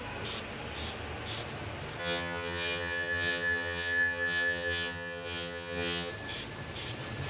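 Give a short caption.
Aerosol chain lube sprayed onto a motorcycle drive chain.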